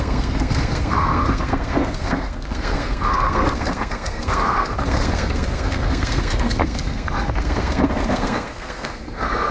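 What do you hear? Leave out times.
Mountain bike ridden fast down a dirt forest trail: a steady low rumble of tyres and wind on the camera, with constant small rattles and knocks from the bike over roots and bumps.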